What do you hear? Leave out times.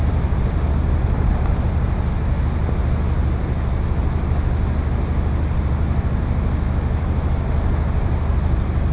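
Boat engine running at a steady drone, heard from on board, with a steady hiss of wind and water.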